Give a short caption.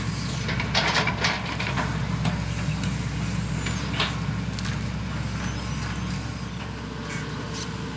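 Two hydraulic excavators' diesel engines running steadily under load while they dredge.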